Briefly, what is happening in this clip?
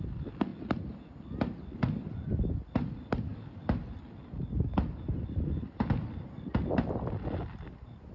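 Fireworks going off.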